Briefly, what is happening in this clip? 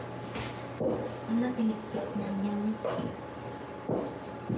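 Metal measuring cup scooping flour from a plastic flour container, giving a few light knocks against it.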